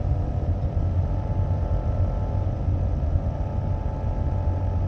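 Lab vacuum pump running with a steady hum and low rumble, drawing suction through a Büchner funnel during vacuum filtration of a recrystallized solid.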